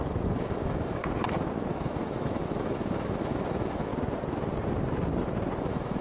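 Wind buffeting the camera's microphone: a steady low rumbling noise, with a couple of short clicks about a second in.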